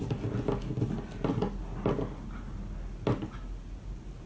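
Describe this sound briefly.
Hand screwdriver tightening a screw into a wooden ant-nest frame, making faint irregular clicks and creaks.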